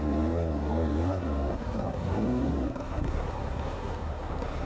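Dirt bike engine revving up and down in quick surges as the rider works the throttle, for about three seconds, then running more evenly.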